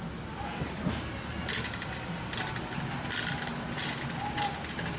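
Steady indoor room hum with a run of sharp clicks or rattles, about one every two-thirds of a second, starting about one and a half seconds in; the one in the middle is the loudest.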